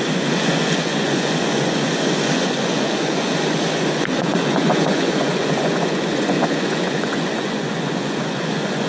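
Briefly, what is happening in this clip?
Surf breaking and washing over rocks.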